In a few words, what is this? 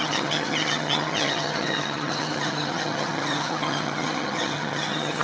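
animal call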